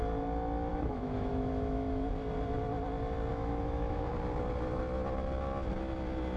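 2021 Yamaha R1's crossplane inline-four running through a loud aftermarket exhaust while riding. The pitch climbs slowly, with brief dips about a half and two seconds in, and falls back near the end.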